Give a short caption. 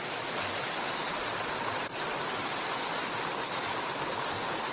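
A fast-flowing mountain stream rushing steadily, a constant even wash of water close by.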